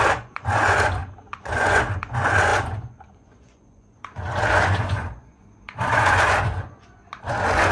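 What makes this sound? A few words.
RC car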